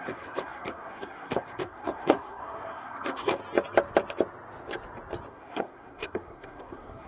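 Irregular clicks, taps and short scrapes of a flexible metal putty knife being worked by hand on old gasket and sealant residue, over a steady background hiss.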